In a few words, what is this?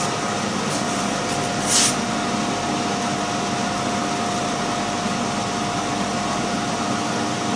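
fan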